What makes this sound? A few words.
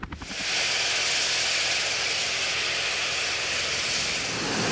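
aircraft engine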